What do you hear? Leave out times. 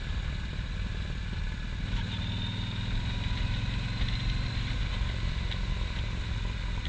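Cruiser motorcycle engine running under way with wind noise, steady and loud, its pitch rising and easing a couple of times.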